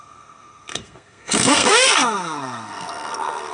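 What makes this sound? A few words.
impact wrench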